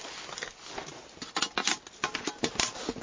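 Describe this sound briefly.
Camping gear being handled and set up.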